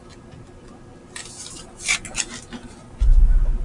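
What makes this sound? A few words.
card holder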